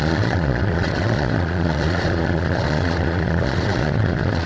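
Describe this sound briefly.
Loud, dense drone from a guitar effects pedalboard, heavily distorted and sustained without a break.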